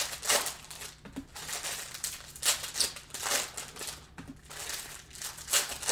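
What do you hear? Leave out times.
Foil trading-card pack wrappers crinkling and crackling as they are torn open and handled, with cards being laid down on a table, in irregular short snaps.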